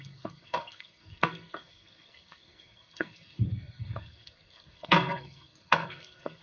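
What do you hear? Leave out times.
Float bake frying in hot oil in a pan, with a faint steady sizzle.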